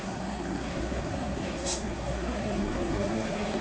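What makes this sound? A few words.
truck engine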